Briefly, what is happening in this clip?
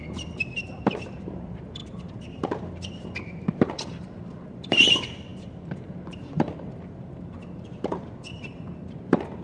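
Tennis rally on a hard court.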